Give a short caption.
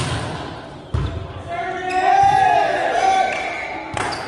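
Volleyball being hit and bouncing on a hardwood gym court during a rally, sharp slaps and thuds echoing in the large hall, with players' shouted calls and a few short high shoe squeaks on the floor.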